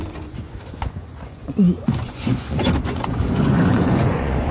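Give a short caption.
Several knocks and clattering handling sounds.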